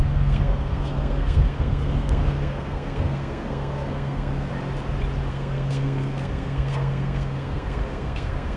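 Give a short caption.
Dogs barking.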